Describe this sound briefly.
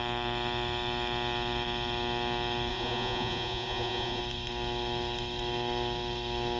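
TIG welding arc on a stainless steel tube, held steady while a short bead is run: a quiet, even electric hum.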